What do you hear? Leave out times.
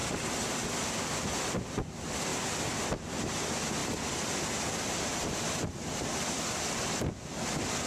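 Wind buffeting the microphone on a moving motorboat, over the steady rush of the boat's wake churning behind it. The noise is continuous and loud, with brief dropouts now and then.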